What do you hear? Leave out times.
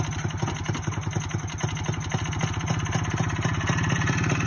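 1987 Ski-Doo Citation 250 snowmobile's small single-cylinder two-stroke engine running on a makeshift fuel supply from a bottle. It runs steadily.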